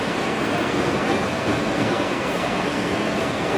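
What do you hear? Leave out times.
Interior of an R-160 New York City subway car running at speed: a steady noise of wheels on rail with a steady hum underneath.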